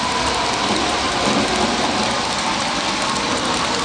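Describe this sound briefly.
N gauge model train running on the layout track: a steady small-motor hum with fine, rapid ticking of wheels on the rails.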